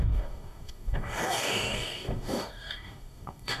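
A person breathing out hard and noisily, with a long breathy rush about a second in: a reaction to the burn of an extremely hot vindaloo. Faint clicks of cutlery on a plate.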